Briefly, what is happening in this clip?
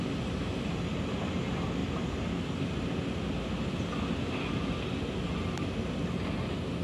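Distant Sumitomo SH350-6 hydraulic excavator's diesel engine running steadily as it works.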